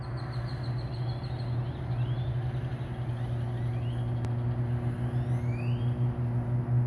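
Rotisserie corn roaster running with its racks turning: a steady low hum over a noisy rush.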